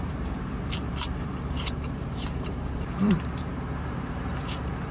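A person biting into and chewing a fast-food burger, with several short crisp crackles of bun, wrapper and food, over the steady low hum of a car's idling engine. A brief hummed 'mm' comes about three seconds in.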